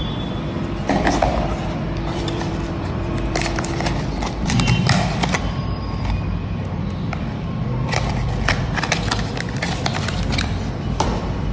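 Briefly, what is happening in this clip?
Cardboard box and plastic mouse being handled as the mouse is slid out of its packaging: scattered light clicks, taps and rustles of paperboard.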